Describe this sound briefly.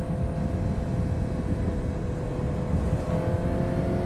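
The inline-four engine of a 2000 Honda CBR929RR Fireblade, breathing through an Erion full racing exhaust, running under way at moderate, fairly steady revs. Its pitch dips and climbs again a few times.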